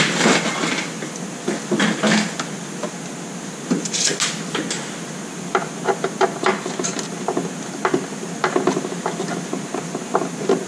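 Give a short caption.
Scattered light clicks, taps and scrapes of hands and a small screwdriver working on a car instrument cluster's plastic housing and circuit board.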